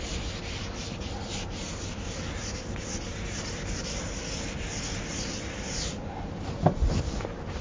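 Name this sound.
blackboard eraser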